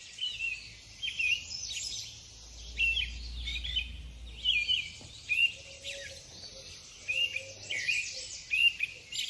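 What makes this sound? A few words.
birds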